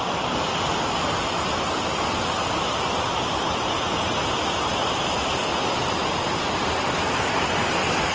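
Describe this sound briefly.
Waterfall, a steady rush of falling water with no break.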